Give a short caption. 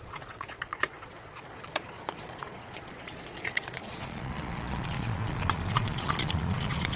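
Renascence Bulldogge puppies chewing raw fish: scattered wet clicks and crunches of teeth on flesh and bone.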